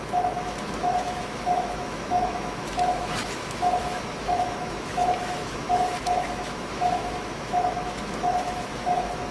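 Operating-room patient monitor giving its pulse beep, short steady beeps at one pitch, about three every two seconds, in time with the patient's heartbeat.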